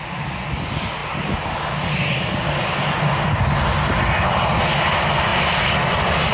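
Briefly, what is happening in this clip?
Airbus A319 airliner's twin jet engines running at taxi power as it rolls past close by.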